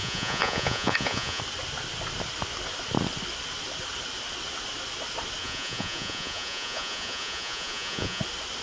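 Two sharp clicks close together about half a second in, then a softer knock, over a steady faint hiss.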